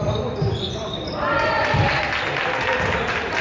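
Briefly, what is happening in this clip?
A basketball bouncing on a wooden gym court amid players' movement, with reverberation from a large hall.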